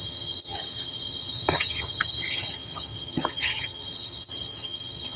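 Night insect chorus of crickets, a continuous high pulsing trill, with two sharp loud chirps close by, about half a second in and again near the end.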